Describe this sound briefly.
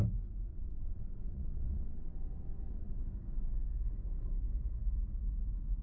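Steady low cabin rumble of a Suzuki S-Presso being driven, engine and road noise heard from inside the car.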